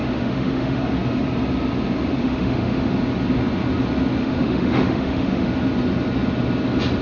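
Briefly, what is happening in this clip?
Steady low hum of a reef aquarium's pumps and filtration, with a few faint clicks scattered through it.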